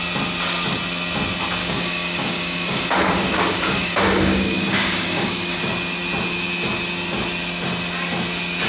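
Milking machine running: a steady hum from the vacuum system with a regular pulsing underneath, and two loud metallic clanks about three and four seconds in.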